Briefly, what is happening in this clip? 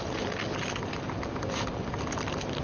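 Chorkie puppy digging in loose soil, its paws scratching and scraping in irregular clusters of small scratchy clicks.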